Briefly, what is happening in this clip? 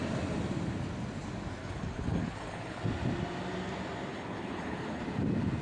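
Steady low rumble of a passing vehicle.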